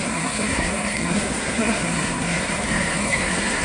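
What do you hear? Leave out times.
PKP Cargo ET22 electric freight locomotive hauling empty flat wagons, running past at low speed with a steady noise of motors and wheels on rail, growing louder as it approaches.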